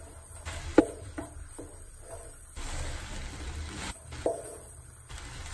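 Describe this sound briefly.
Wooden spoon stirring and tossing cooked rice in an aluminium pot: soft, irregular scrapes and knocks against the pot.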